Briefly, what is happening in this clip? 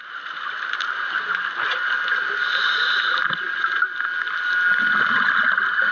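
Underwater sound of a scuba diver breathing through a regulator.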